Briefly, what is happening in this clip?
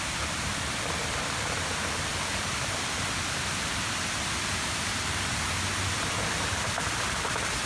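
A waterfall rushing.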